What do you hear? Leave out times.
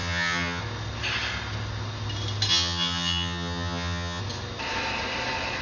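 Steel clanks and knocks with a metallic ring as a heavy welded steel gate frame hanging on crane chains is handled.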